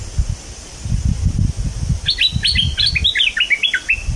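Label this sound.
bulbul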